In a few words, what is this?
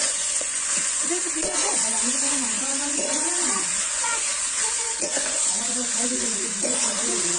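frying pan stirring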